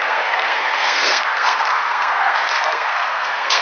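Steady outdoor background hiss with a few faint ticks, and one sharp click near the end.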